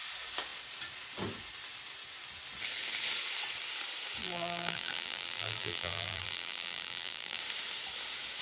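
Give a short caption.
Strips of pork jowl (hangjeongsal) sizzling and frying in a cast-iron skillet, with a few clicks of metal tongs as the pieces are turned.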